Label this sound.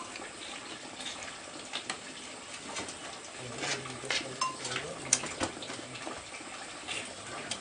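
bell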